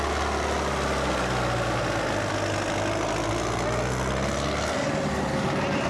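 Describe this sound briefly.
Zetor ZTS 16145 tractor's diesel engine running hard under load as it pulls through loose dirt, with a steady whine above the engine note.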